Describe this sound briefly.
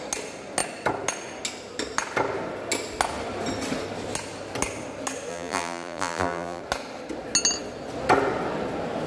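Large knife chopping a barracuda into steaks.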